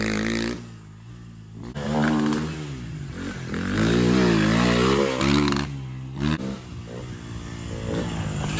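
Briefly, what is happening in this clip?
Honda XR100 pit bike's single-cylinder four-stroke engine revving up and falling back again and again as it is ridden hard, pitch climbing with each burst of throttle.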